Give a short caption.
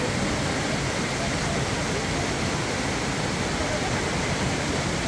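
Waterfall plunging onto rocks and into a shallow pool: a steady, even rush of falling water.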